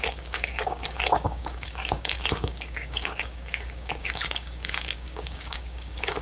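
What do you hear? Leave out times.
A cat chewing raw quail leg, with irregular crunches of the small bones and wet mouth sounds.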